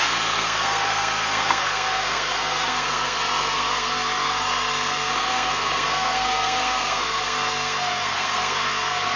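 2011 Toyota Camry engine just after starting: the start-up flare dies down in the first moment and it settles into a steady, even idle, heard from inside the cabin. It runs smoothly with no timing-chain rattle, now that the failed exhaust VVT phaser has been replaced.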